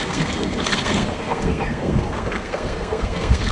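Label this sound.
wind and water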